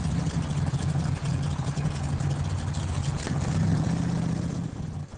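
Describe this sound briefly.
Corvette V8 running at a loud idle.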